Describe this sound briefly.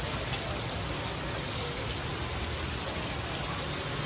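Chapli kababs sizzling as they fry in a wide, shallow pan of hot oil, a steady hiss, over a steady low rumble.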